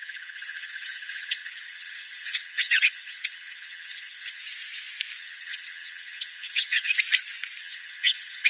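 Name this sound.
songbirds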